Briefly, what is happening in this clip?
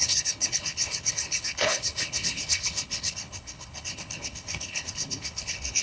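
Pencil scribbling quickly back and forth on paper while shading in a drawing.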